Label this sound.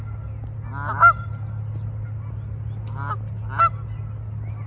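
goose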